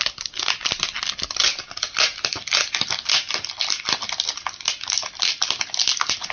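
Crinkly blind-pack wrapping of an acrylic stand being opened, with irregular crackling and tearing throughout.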